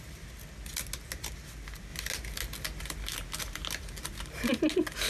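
A paper-wrapped mail package being handled and opened: scattered crinkles and sharp clicks of paper and scissors, busier near the end.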